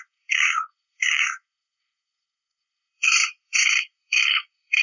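Guianan toucanet calling: a series of short, harsh, rasping notes. Three notes come, then a pause of about a second and a half, then five more at about two a second.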